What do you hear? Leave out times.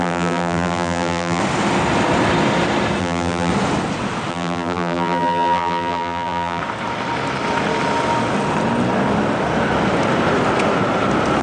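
Vintage tram running along the rails, heard from on board: a steady rumble and rattle of the car in motion.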